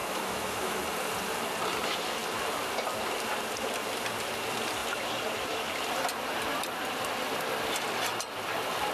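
Seafood sizzling on a grill: a steady hiss with scattered crackles and pops.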